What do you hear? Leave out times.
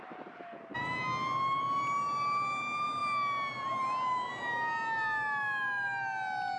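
Fire truck sirens wailing, several overlapping, their pitch sweeping slowly down and back up with quicker sweeps between.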